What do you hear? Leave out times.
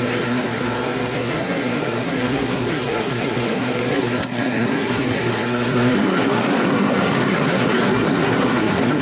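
Carrier reefer container refrigeration unit running, a steady machine hum from its fans and compressor.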